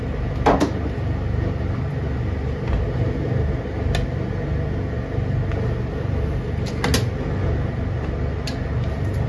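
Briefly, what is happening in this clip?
Creamy soy-milk miso ramen soup simmering in a pan over a steady low rumble, with a ladle clicking against the pan a few times.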